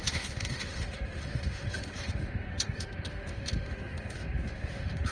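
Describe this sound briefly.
Close-up chewing and lip-smacking on a fried chicken wing, with scattered small clicks, over a low steady engine rumble inside the car.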